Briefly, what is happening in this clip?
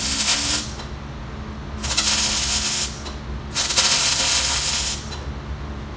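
Miller 252 MIG welder running .035 wire, laying short stitch welds on thin drum sheet steel.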